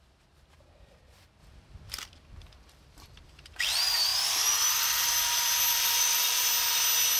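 Corded electric drill fitted with a red abrasive disc, starting up about three and a half seconds in after a few faint handling sounds: its high whine rises briefly, then holds steady and loud as it cleans the hull-mounted refrigeration condenser for new anodes.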